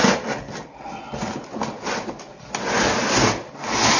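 A plastic camping coffeemaker being slid out of its cardboard box by hand: cardboard scraping and rustling against the unit, with a few light knocks and a longer rub near the end.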